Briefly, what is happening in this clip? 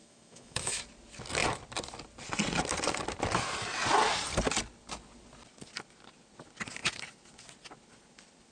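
A plastic model kit and its packaging being handled.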